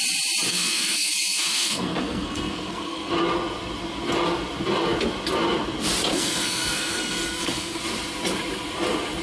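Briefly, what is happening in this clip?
A 1910 Vulcan 0-4-0 steam locomotive running, heard from inside its cab.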